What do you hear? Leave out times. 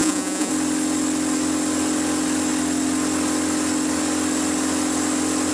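Fire engine's motor running at a steady, constant speed, driving the pump that feeds the hose on the aerial ladder. It makes an unchanging hum under a constant hiss.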